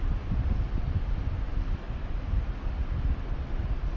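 Steady low rumbling noise with a fainter hiss above it, as of wind or air rushing on the microphone, and no speech.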